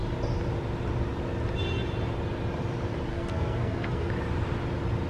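Steady low background rumble, like distant traffic, with a faint steady hum. Short high bird calls come through about half a second and one and a half seconds in.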